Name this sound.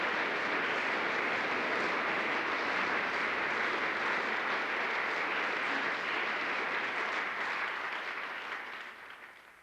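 applause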